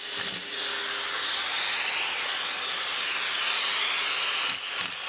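Vacuum cleaner running with a steady hiss of suction at the hose nozzle, which is pressed against a cat's fur. The tone wavers in the middle, and from about four and a half seconds in there are irregular dull bumps.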